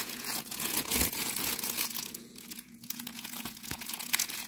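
Plastic bag and bubble wrap crinkling and rustling as a laptop keyboard is slid out of its bag, in irregular crackles that trail off near the end.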